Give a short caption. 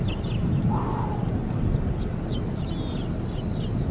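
Steady wind noise on the microphone in an open field, with small birds chirping in many short, downward-sliding notes throughout.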